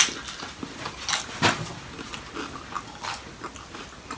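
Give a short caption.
A person chewing and crunching a bite of crispy chicken taco close to the microphone.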